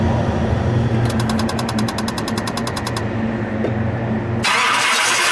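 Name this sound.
car engine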